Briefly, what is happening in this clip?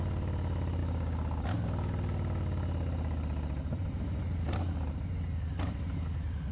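Harley-Davidson Street Bob 114's Milwaukee-Eight 114 V-twin running through its exhaust while riding.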